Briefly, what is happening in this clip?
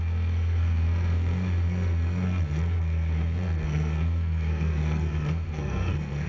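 Racing quad (ATV) engine running under throttle, its pitch stepping up and down as the rider works the throttle and gears, over a constant rush of noise.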